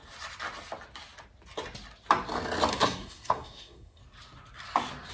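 Child's scissors cutting paper: a few irregular snips, with paper rustling as the sheet is handled.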